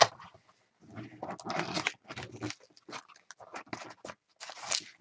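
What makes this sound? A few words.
card packaging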